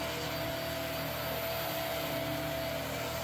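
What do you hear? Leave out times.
Hart upright vacuum cleaner running steadily with a constant whine, its head rubbing across the rug pile as it is pushed back and forth.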